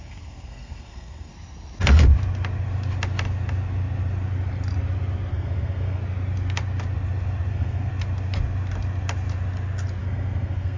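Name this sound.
motor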